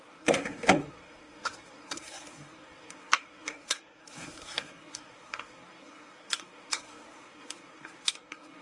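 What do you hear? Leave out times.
Plastic rice paddle scraping and tapping against a metal frying pan and a small metal cup as cooked rice is scooped and packed: many sharp clicks and knocks, with busier stretches of scraping.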